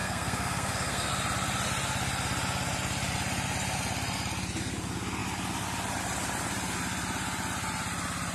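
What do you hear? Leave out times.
Engine of a two-wheel walk-behind hand tractor rigged as a land-clearing mower, running steadily as it is driven through undergrowth.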